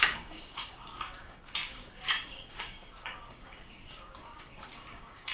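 Close-miked mouth sounds of eating chicken on the bone by hand: chewing and wet smacking, with sharp clicks now and then, the loudest right at the start.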